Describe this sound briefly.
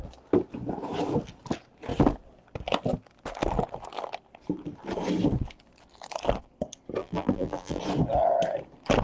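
A cardboard case being opened and handled at close range: many short knocks, scrapes and crunches of cardboard in quick, uneven succession.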